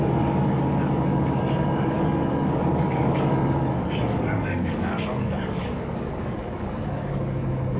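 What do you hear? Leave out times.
A Solaris Urbino 12 city bus's DAF PR183 diesel engine and ZF six-speed automatic gearbox, heard from inside, pulling away and accelerating.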